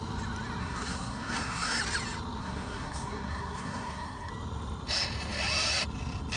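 Radio-controlled scale crawlers working over rock: small electric motors and gearboxes whirring faintly, with two short louder bursts about five and six seconds in.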